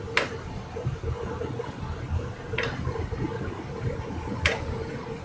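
A pot of liquid bubbling on the stove, with three sharp clicks spaced about two seconds apart.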